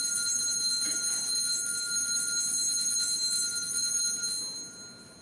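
Altar bells shaken in a rapid, continuous ring for the elevation of the chalice at the consecration, fading out near the end.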